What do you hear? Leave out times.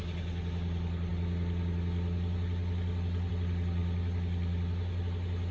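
1970 Dodge Coronet's 318 small-block V8 being started, its first start after a new fuel tank was fitted.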